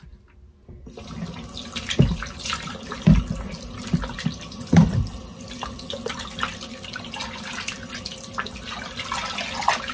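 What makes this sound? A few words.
water splashing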